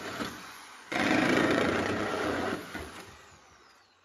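Cordless reciprocating saw cutting into the rusted sheet-metal floor pan of a 1973 Plymouth Scamp. It winds down, then runs in a loud burst of about a second and a half, then slows and stops.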